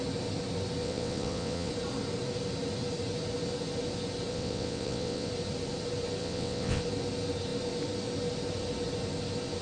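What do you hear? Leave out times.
An M7 commuter railcar's restroom toilet finishing its flush.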